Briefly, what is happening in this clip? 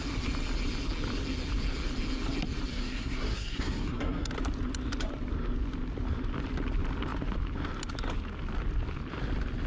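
Canyon Strive enduro mountain bike rolling fast down a dirt and gravel trail: steady tyre noise over the ground with wind rumbling on the camera microphone.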